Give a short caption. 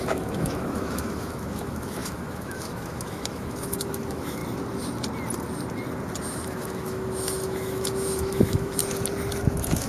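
Outdoor walk with a baby stroller.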